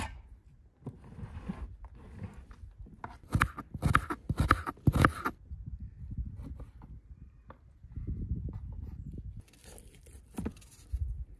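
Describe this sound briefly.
Knife cutting raw beef on a wooden chopping board.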